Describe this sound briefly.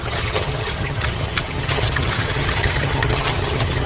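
Bicycle ride on a trail: wind rumbling on the camera microphone over the tyres' rolling crunch.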